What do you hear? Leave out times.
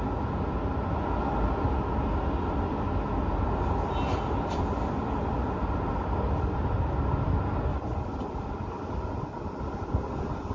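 Steady rumble of city road traffic heard from high above, with vehicles running along the road below.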